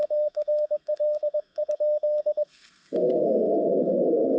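Morse code sidetone from a Xiegu G90 transceiver: a single steady tone keyed in dots and dashes from a BaMaTech TP-III paddle for about three seconds, with the receiver's hiss muted while sending. After a short pause the receiver's band hiss comes back, about three seconds in.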